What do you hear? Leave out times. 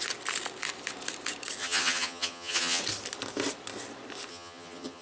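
Foil origami paper crinkling and crackling as it is folded and creased by hand, in dense irregular sharp crackles.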